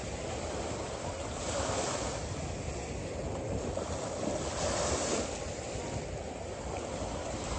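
Small sea waves washing up onto a sandy shore. The foamy hiss swells three times, about every three seconds, as each wave runs in.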